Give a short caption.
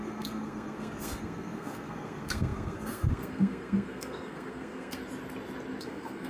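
Close-up sounds of a person eating curry and rice by hand: small wet clicks of chewing and lip smacking.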